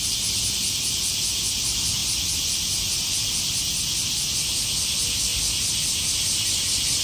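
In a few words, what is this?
cicada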